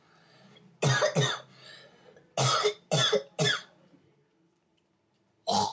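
A person coughing in short bunches, about eight coughs in all, in groups of one to three with pauses between.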